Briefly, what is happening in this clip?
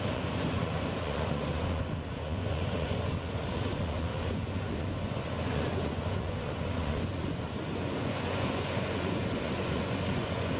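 Canadian Coast Guard hovercraft Siyay running close by: a loud, steady drone of its engines, lift fan and big ducted propellers.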